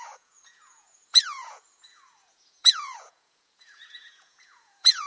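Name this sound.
squirrel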